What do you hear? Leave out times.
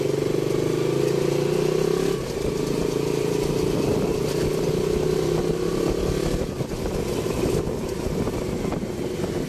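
Small motorbike engine running steadily under way, heard from on board.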